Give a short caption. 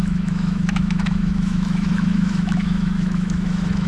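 Outboard motor running steadily with a constant low hum, with water trickling and splashing against the boat's hull.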